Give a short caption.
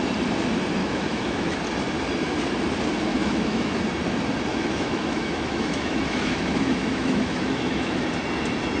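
A DB class 183 (Siemens ES64U4 Taurus) electric locomotive and its passenger coaches pass by at moderate speed.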